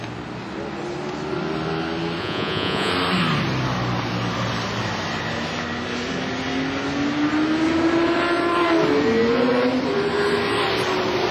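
Sports motorcycle engines running hard on the race circuit. One engine drops in pitch about three and a half seconds in, then another climbs steadily in pitch under acceleration with a brief dip near nine seconds, like a gear change.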